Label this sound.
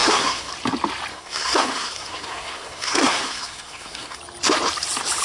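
water splashing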